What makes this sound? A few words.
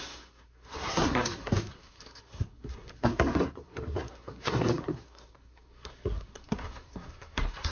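footsteps and thuds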